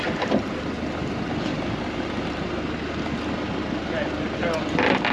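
Small fishing boat's engine running steadily under wind and sea noise while the net is hauled. A brief louder sound comes about five seconds in.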